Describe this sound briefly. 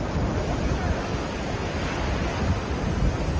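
Wind buffeting the microphone in gusts over choppy river waves breaking and washing onto a sandy shore.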